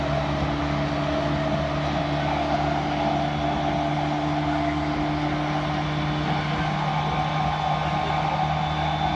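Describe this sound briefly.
A stopped JR E231-series suburban electric train giving off a steady mechanical hum from its onboard equipment, with several constant tones and no rise or fall in pitch.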